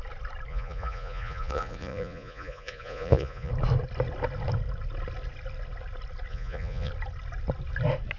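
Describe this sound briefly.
Swimming-pool water heard by a camera held underwater: a low, muffled rumble and gurgle with scattered knocks.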